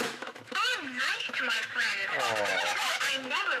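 A 1994 Mattel Safe 'N Sound See 'N Say talking toy: a short rasp as its side lever is pulled, then the toy's recorded voice message plays back garbled, its pitch swooping up and down, a sign that the toy's playback mechanism is off.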